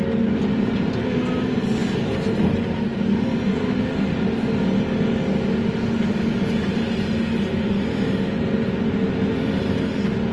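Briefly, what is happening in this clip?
Excavator's diesel engine running steadily under working load, heard from inside the cab, a constant low drone while the machine swings and works its grapple.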